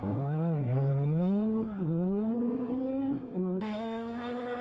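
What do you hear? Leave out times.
Peugeot 205 T16 Group B rally car's turbocharged inline-four at full throttle, revs climbing and dropping again and again through gear changes as it passes.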